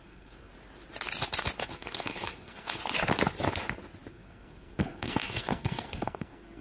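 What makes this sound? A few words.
plastic wrapper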